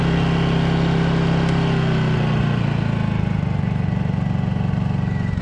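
Honda EU2200i inverter generator's single-cylinder engine running on propane just after starting. Its speed drops slightly about one and a half to two and a half seconds in, then it runs steadily.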